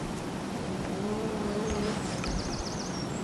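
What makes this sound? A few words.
bird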